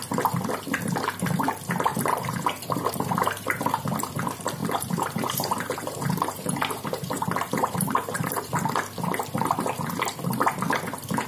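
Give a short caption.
Aquarium bubbler gurgling steadily under water, a fast, irregular stream of small bubble pops.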